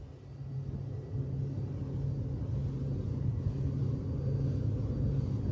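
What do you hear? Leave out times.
Wind and water rushing past an X Shore electric boat running at about 32 mph.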